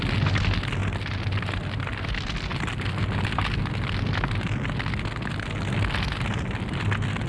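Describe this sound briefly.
Wood fire burning in the firebox of a wood-fired kiln during a bisque firing, a steady rushing noise with fine crackling.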